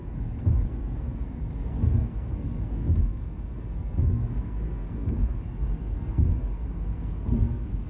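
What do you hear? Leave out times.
Car on a highway heard from inside: a steady low road and engine rumble.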